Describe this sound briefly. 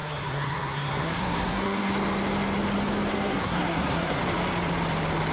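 Highway truck noise heard from a moving semi-truck's cab: steady road and wind noise under a diesel engine drone that slowly rises and falls in pitch as engine speed changes.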